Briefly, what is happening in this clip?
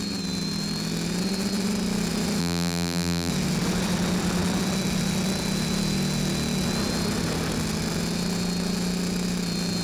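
Alien V2 FPV quadcopter's brushless motors and propellers buzzing loud and close, picked up by the camera on board, the pitch wavering up and down with the throttle.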